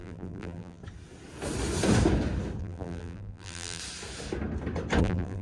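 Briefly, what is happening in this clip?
A long ribbed metal roof panel being pushed and slid up over wooden roof purlins.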